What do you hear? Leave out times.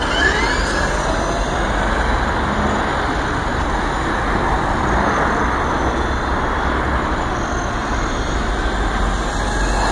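Steady rushing background noise.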